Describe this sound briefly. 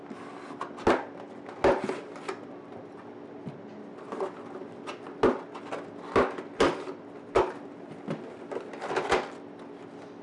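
Packaging being handled: a cardboard box opened and LED light strips in plastic tubes taken out and set down. The sound is irregular sharp knocks and clacks.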